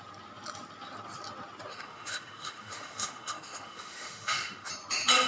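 Small scattered crackles and clicks of crispy battered fried banana being chewed and its crunchy batter crumbs picked at with the fingers in a paper box, with a louder scratchy stretch near the end, over a faint steady hum.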